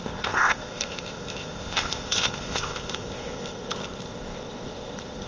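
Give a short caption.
Hands handling a USB EPROM programmer with the chip in its ZIF socket.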